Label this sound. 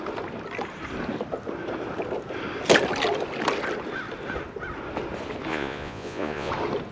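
water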